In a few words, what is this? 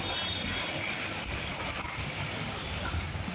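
swimmer splashing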